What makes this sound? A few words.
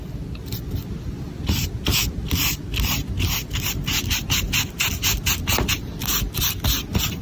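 paintbrush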